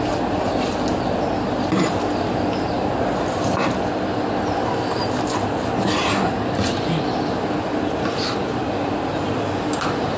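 A kitchen knife cutting through raw chicken breast and knocking against the cutting board: about five sharp, short knocks spaced irregularly, over a steady low hum.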